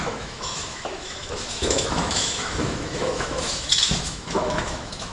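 Footsteps scuffing and knocking on the rock floor of a narrow cave passage as a caver walks through it, with clothing and gear rustling.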